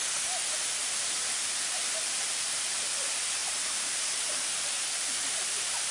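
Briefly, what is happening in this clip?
Steady rushing of a small waterfall pouring into a pool.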